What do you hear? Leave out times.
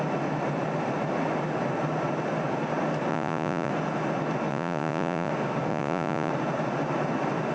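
Steady cabin noise of a jet airliner in flight: an even rush of airflow and engine noise over a low hum, unchanging throughout.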